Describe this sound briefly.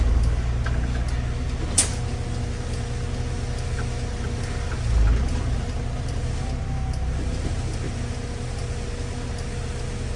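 A city bus driving, heard from inside at the driver's seat.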